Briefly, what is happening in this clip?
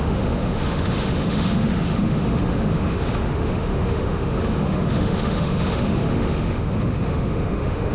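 Motorcycle engine running at a steady riding speed, with wind rushing over the microphone.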